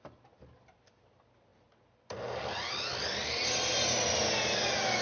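Corded miter saw started after a few light clicks of handling: the motor whines up in pitch, then the blade cuts into a wood block, adding a harsh cutting noise while the motor's pitch sags under the load. Near the end the trigger is released and it drops off.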